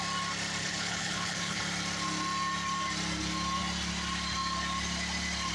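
A GY6 scooter's single-cylinder four-stroke engine, its top end freshly rebuilt with an 80cc big bore kit, idling steadily. The sound cuts off suddenly near the end.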